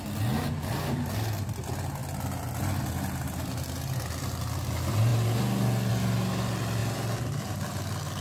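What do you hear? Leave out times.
Monster truck engine running hard and revving across a dirt arena.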